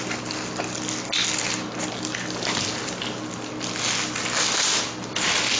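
Disposable plastic gloves rustling as gloved hands handle food and rub together, in a few short bursts, the loudest about five seconds in, over a faint steady room hum.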